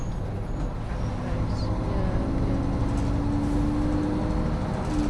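Inside a moving bus: steady engine rumble and road noise. A humming engine note rises in the middle and stops near the end.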